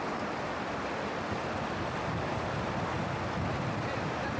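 Fast-flowing river water rushing steadily, with wind buffeting the microphone at times.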